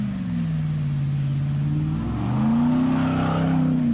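Chevrolet Silverado pickup's engine revving up and down while the truck spins donuts on muddy grass. About two and a half seconds in the revs climb, and the spinning tyres throw mud and turf with a rush of noise over the engine.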